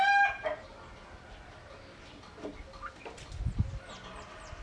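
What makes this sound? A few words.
rooster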